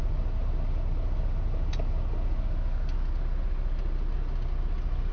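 Steady low engine rumble heard inside a semi-truck cab, with a couple of faint clicks about one and a half and two and a half seconds in.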